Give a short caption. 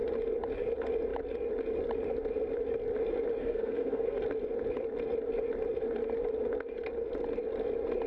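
Steady wind rush on the microphone and tyre rumble from a bicycle riding a paved bike path, with small rattles and knocks from the bike.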